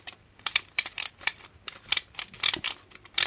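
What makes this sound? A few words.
soldering gun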